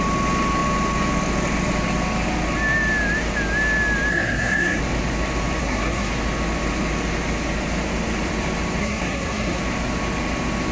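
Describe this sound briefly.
Fortified rice extrusion line running: a steady machine drone with a constant high whine.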